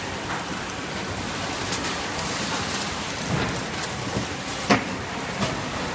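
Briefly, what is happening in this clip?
Automatic detergent-bottle filling and labeling line running: a steady mechanical noise from the conveyor and labeling machine.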